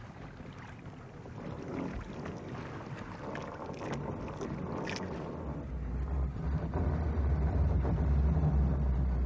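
A boat's engine running, its low steady sound growing louder and taking over about five and a half seconds in, over a hiss of wind and water.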